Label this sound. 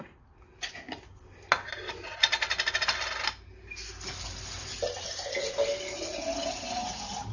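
running water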